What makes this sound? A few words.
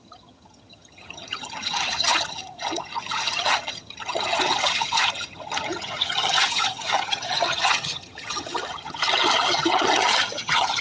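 cast net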